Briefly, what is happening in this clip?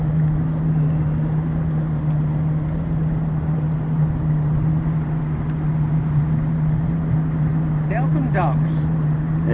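Small boat's outboard motor running steadily under way.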